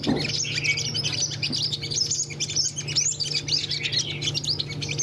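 Sunbirds in wire trap cages, a decoy and a bird set against it, giving quick, high chirps in a dense, continuous run as they square off. The exchange is not very intense.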